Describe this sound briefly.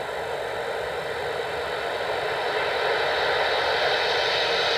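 Boeing 747's four jet engines at takeoff power as the airliner rolls down the runway.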